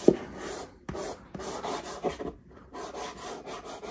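Hard pastel stick (Nupastel) scraped across pastel paper in a run of scratchy strokes broken by short pauses. A single sharp tap comes about a third of a second in.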